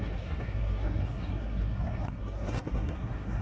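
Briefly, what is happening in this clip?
Passenger coaches of a Pakistan Railways express rolling along the platform, a steady rumble of steel wheels on rail.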